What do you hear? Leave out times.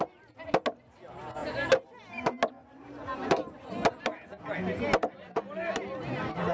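Two wooden mallets pounding cooked glutinous rice in a wooden trough to make rice cakes.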